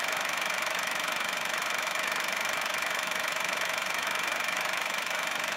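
Film projector running during the transfer of a silent 8 mm home movie: a steady mechanical running noise with a thin high whine on top.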